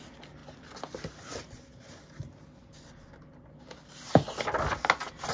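Paperback colouring book being opened and its paper pages leafed through: light rustles and soft clicks, then a louder stretch of page rustling with a few sharp flicks about three and a half seconds in.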